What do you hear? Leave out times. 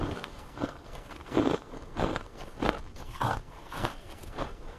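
Mouth-close crunching and chewing of crushed ice, a rapid, irregular run of sharp crunches as it is bitten and chewed.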